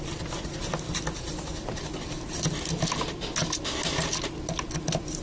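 A screwdriver turning a small Phillips screw out of a steam iron's plastic housing: faint, irregular clicks and scratches of the bit working in the screw, with one sharper click about three and a half seconds in.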